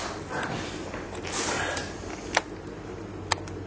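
Three short, sharp clicks, the last two close together, over quiet room noise. A soft rustle comes in the first two seconds.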